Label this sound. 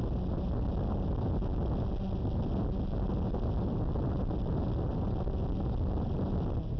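drone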